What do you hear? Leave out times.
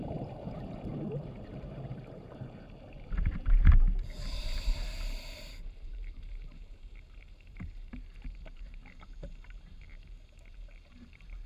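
A scuba diver breathing through a regulator underwater, heard from the diver's own camera.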